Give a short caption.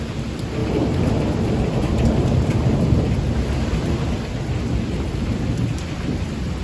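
Thunder from a severe thunderstorm rumbling in several long rolling swells over steady rain.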